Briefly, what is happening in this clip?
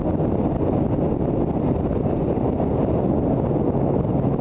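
Steady wind noise buffeting the microphone on a moving Yamaha TZR250 two-stroke motorcycle, with the engine's note running faintly and evenly underneath at a constant cruising speed.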